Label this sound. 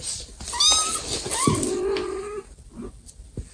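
kitten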